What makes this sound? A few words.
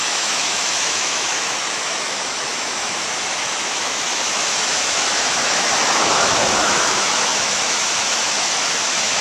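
waterfall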